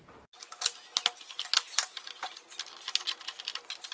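Screwdriver driving screws into a plastic RC car transmitter housing: a fast, irregular run of light clicks and ticks.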